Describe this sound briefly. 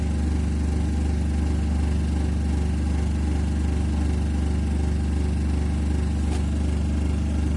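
A steady low hum, like a small motor or appliance running, with a couple of faint clicks.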